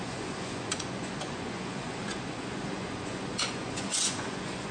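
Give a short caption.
Steady whir and low hum of a laminar-flow cabinet's blower fan, with a few light clicks of labware being handled.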